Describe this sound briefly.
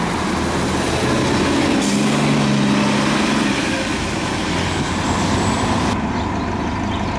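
Diesel transit buses running at a stop: steady engine drone that shifts in pitch as the buses idle and pull away.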